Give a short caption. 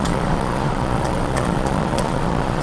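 A handful of scattered keystrokes on a laptop keyboard, entering a number, over a steady low background hum.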